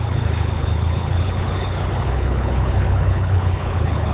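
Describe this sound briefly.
2008 Buick Lucerne's 4.6-litre Northstar V8 idling steadily with the hood open.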